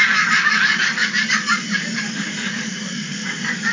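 Several people laughing together inside a steel hyperbaric chamber pressed to a 50 m dive depth on air, giddy with nitrogen narcosis.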